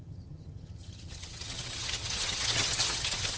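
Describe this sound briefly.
Outdoor nature ambience.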